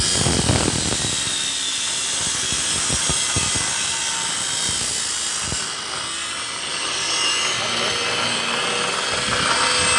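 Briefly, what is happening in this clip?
Angle grinder's abrasive cut-off disc cutting through a steel I-beam, a harsh high-pitched grinding.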